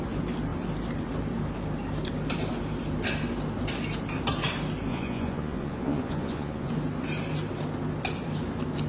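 Metal fork and spoon clinking and scraping on a ceramic plate of rice, in irregular separate clicks, over a steady low hum.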